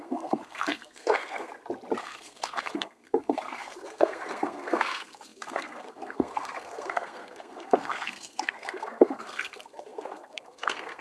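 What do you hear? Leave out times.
Wooden paddle working the water beside a small outrigger canoe: irregular splashes and drips from each stroke, with water sloshing along the hull.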